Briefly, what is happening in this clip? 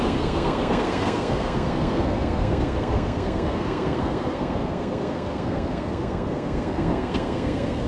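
Sea surf washing in, with wind on the microphone.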